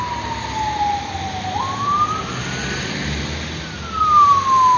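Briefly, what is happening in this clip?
Fire engine siren wailing in slow sweeps, each rising quickly and falling slowly.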